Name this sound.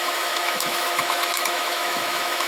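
screwdriver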